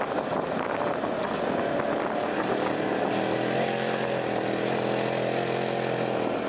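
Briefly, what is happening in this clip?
Off-road trophy truck's engine running hard as it drives on desert dirt, its pitch rising and falling with the throttle, heard from inside a moving chase vehicle over tyre and wind noise.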